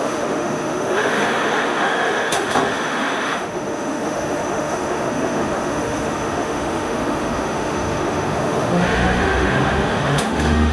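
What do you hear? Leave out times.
CNC lathe running its program.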